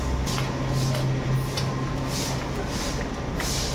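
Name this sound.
footsteps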